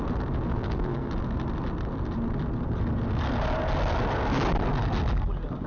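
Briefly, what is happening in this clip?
Road and wind noise inside a moving car, picked up by a dashcam microphone.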